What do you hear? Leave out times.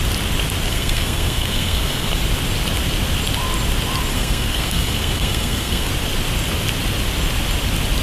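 Woodland ambience picked up by a trail camera's microphone: a steady hiss over a low rumble.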